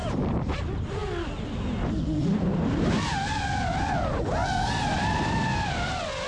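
FPV drone's brushless motors and propellers whining, the pitch swinging up and down sharply with the throttle during aerobatic manoeuvres, holding a high steady whine for a couple of seconds near the end before dropping.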